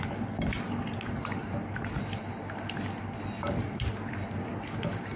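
Wet squelching and squishing of raw chicken legs being kneaded by rubber-gloved hands in a glass bowl of thick spiced marinade, with irregular soft clicks and slaps.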